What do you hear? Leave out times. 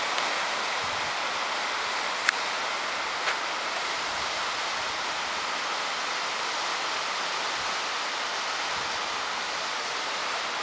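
Steady rushing of river rapids.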